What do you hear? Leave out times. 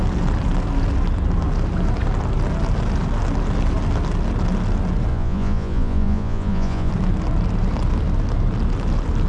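Steady wind buffeting the microphone, a deep rumbling rush with a faint low hum of an engine under it.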